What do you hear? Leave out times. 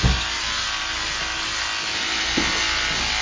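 Electric pet clippers buzzing steadily as they shave a dog's belly fur before a C-section.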